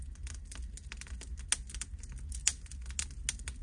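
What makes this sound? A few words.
crackling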